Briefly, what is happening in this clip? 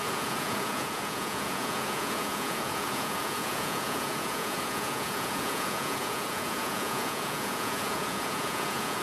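Mazda B3000's 3.0 V6 running at idle with a lean condition and a misfire, under a steady rushing noise.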